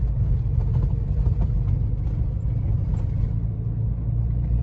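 Steady low rumble of a vehicle heard from inside its cabin as it drives slowly along a dirt road: engine and tyres running.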